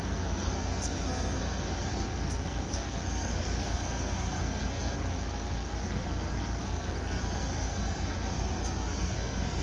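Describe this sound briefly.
Steady low drone of a car ferry under way: the ship's engine rumbling unchanging, with a constant rush of wind and water over it.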